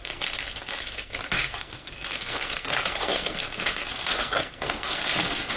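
Clear plastic film being peeled and pulled off a cardboard laptop box, a continuous crinkling and crackling with one sharper crackle about a second in.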